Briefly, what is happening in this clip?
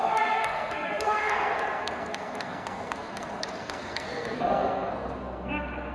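Badminton rally in an indoor hall: sharp racket strikes on the shuttlecock.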